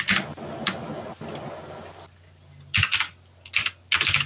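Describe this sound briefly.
Typing on a computer keyboard: quick runs of keystrokes in three bursts with short pauses between them.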